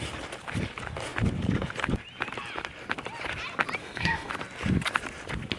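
A person running on a concrete sidewalk: footfalls thudding unevenly about twice a second, with rustle from the camera being carried.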